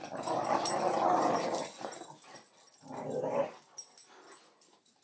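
Dog growling while play-fighting with another dog: one long growl of about two seconds, then a shorter one about two and a half seconds in.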